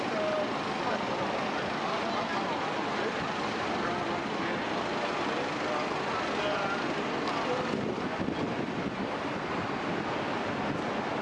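Busy city street ambience: steady traffic noise with passers-by talking indistinctly.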